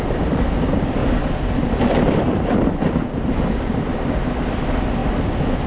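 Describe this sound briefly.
Wind rushing over a helmet-mounted camera's microphone, with road and tyre noise from a moving electric scooter.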